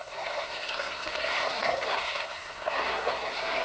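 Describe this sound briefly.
An African bush elephant wallowing in a waterhole, splashing water with its head and body.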